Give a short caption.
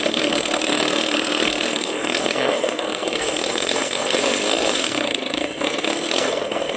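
Small engine of a homemade helicopter rig running hard, its pitch rising and falling repeatedly as the revs change.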